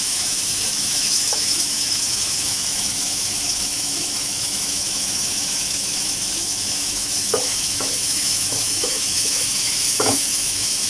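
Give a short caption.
Chopped onion and diced tomato sizzling in oil in a nonstick frying pan, a steady hiss, with a few light taps of a wooden spoon against the pan as it is stirred.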